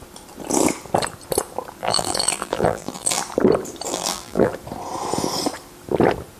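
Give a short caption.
Tomato soup being drunk straight from the bowl.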